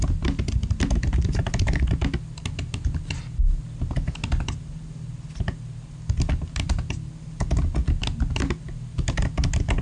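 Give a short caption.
Typing on a computer keyboard.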